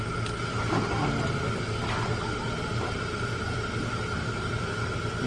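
Steady rushing noise of a crab steamer giving off steam, even and unbroken throughout, with a faint constant tone running through it. Brief murmured voices come in about half a second in and again at the end.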